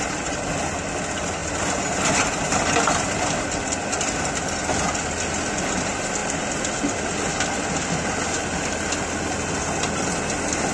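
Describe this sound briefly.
Force Sanman 6000 tractor's diesel engine running steadily under load, driving a Sonalika rotavator that is tilling dry soil.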